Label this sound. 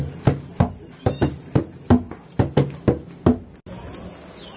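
hand drum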